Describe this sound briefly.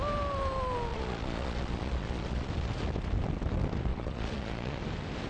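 Wind buffeting the microphone, over the steady rumble of engine and road noise from riding along behind a small motor scooter.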